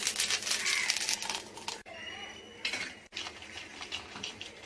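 Cumin seeds dry-roasting in a small pan over a gas flame, crackling and rattling as the pan is tilted. About two seconds in the sound cuts and goes on quieter, as dried red chillies roast in the pan.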